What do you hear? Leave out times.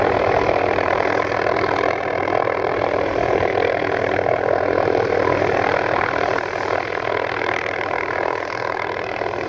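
Small helicopter hovering, its main rotor and engine giving a steady, loud drone that swells and eases slightly.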